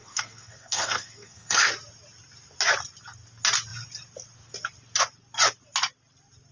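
Metal spatula scraping and knocking against a wok as a pork, potato and carrot stew is stirred: about ten short, irregular scrapes.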